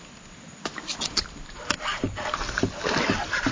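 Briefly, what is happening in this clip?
A bass hooked on a rod from a kayak: sharp clicks and knocks of rod and reel handling.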